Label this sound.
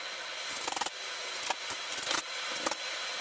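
drywall work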